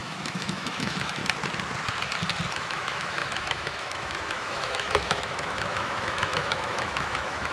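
Model HST train (power car and coaches) running past on model railway track: a steady rushing hiss of motor and wheels, dotted with many quick irregular clicks. It grows louder about half a second in.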